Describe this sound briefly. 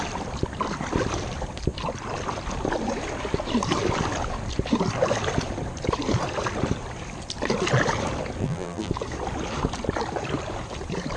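Kayak paddle strokes: the blades dip and pull through calm water again and again at a steady pace, with splashing and dripping off the blades.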